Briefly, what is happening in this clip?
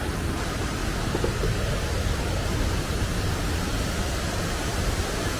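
Waterfall on a rocky mountain stream.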